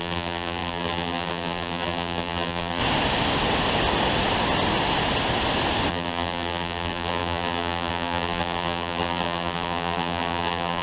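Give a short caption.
Waterfall: falling water rushing in a steady, even noise that does not change.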